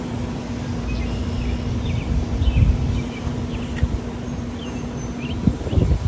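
Outdoor ambience: small birds chirping in short, high calls over a steady low hum, with low rumbling thumps about three seconds in and again around six seconds.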